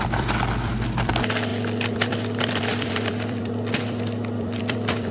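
A folded sheet of baking paper crinkling and crackling as almond flour is poured from it into a stainless steel mixing bowl, with a steady low hum underneath.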